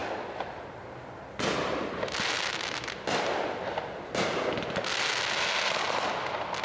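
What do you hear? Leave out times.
Aerial firework shells bursting in quick succession: a near-continuous barrage of sharp bangs, each trailing off in a ringing tail.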